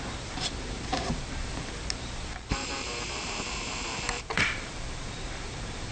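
Camcorder zoom motor whirring for a second or two as the lens zooms in, followed by two sharp clicks, the second and louder one about four and a half seconds in.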